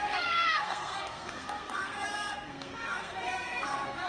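Spectators and coaches shouting to the wrestlers, several voices overlapping, loudest in the first second.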